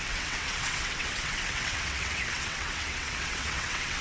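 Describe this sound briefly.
Steady faint hiss of outdoor background noise.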